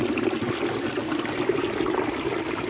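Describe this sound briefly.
River water pouring over a rock ledge into a pool, a steady splashing rush. It starts and stops abruptly.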